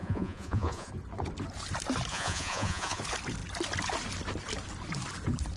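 A hooked hamachi (young yellowtail) thrashing and splashing at the water's surface beside the boat as it is scooped into a landing net, with a sharp knock a little under half a second in.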